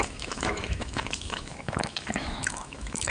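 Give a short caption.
Close-miked chewing of shrimp fried rice, with wet mouth noises and irregular bites. A metal fork digs into the rice in the pineapple shell.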